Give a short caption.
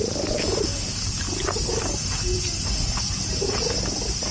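A cat purring and giving several short, chirping meows as it is stroked.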